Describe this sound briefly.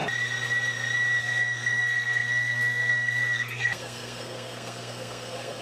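South Bend 13-inch metal lathe running under a cut.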